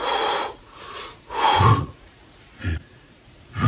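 A woman breathing hard from the effort of pressing dumbbells overhead. There are three breaths: a long breathy exhale, a louder one with a little voice in it about one and a half seconds in, and a short one near the end.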